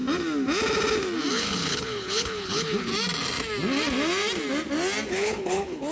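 Stunt motorcycle engine revving up and down in quick repeated throttle blips, about two a second, the pitch climbing and dropping each time.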